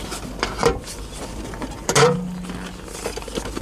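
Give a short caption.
Ridgid cordless impact driver hammering on seat-mount bolts in short bursts.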